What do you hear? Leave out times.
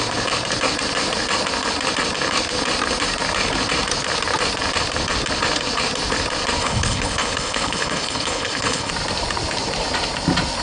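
Stuart Models beam engine running on steam.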